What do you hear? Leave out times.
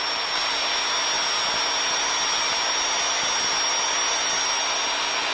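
Corded electric jigsaw running with no load on the blade.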